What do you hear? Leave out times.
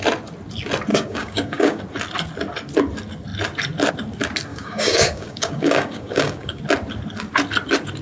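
Close-miked mouth sounds of someone eating braised short ribs and rice.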